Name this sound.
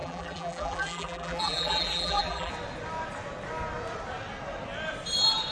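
whistle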